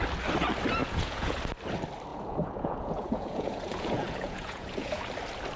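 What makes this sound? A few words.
river water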